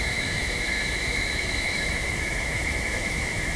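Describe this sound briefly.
A steady high-pitched tone held over an even hiss like static.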